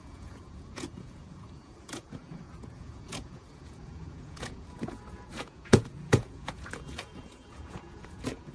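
Pink slime being squeezed and poked by hand, giving irregular sharp pops and clicks about once a second, the loudest two in quick succession about five and a half seconds in.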